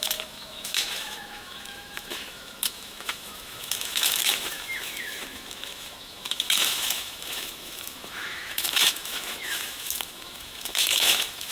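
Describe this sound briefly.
Scattered sharp knocks and clicks at irregular intervals, with faint bird chirps.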